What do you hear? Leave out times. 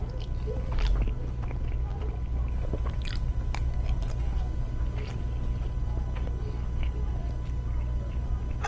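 A person chewing and eating macaroni pasta, with scattered short clicks of a metal spoon against the plate. A steady low hum runs underneath.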